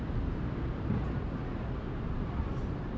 野銀部落, Ponso no Tao - Traditional Aboriginal tribe
In the side of the road, Traditional Aboriginal tribe, Traffic Sound
Zoom H2n MS +XY